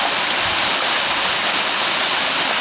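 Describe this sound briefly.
Steady rush of water from a rocky mountain stream and its small waterfalls.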